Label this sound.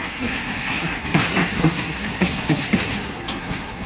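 diesel locomotive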